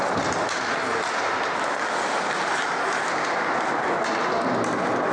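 Ice hockey play in an arena: skates scraping and sticks and puck clacking on the ice, with many short sharp clicks over a steady din of spectators' voices.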